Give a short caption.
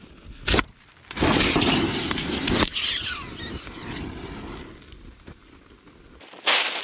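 Bosch PowerPack lithium-ion e-bike battery burning in thermal runaway: sharp cracks and pops of cells bursting.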